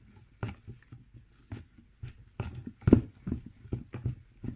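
Hand-mixing a thick homemade slime mixture of shampoo, corn flour and salt. It makes a run of irregular short knocks and scrapes, the loudest about three seconds in.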